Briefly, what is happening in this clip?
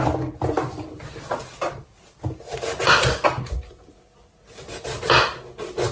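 Kitchen knife chopping vegetables on a wooden chopping board.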